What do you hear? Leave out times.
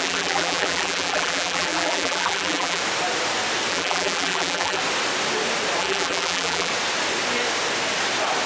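Steady rushing hiss of running or falling water, even and unbroken, with a crowd murmuring faintly underneath.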